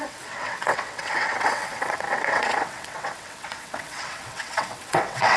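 Young puppies scuffling and play-fighting in a wire playpen, with rustling and small knocks, and one loud sharp knock about five seconds in.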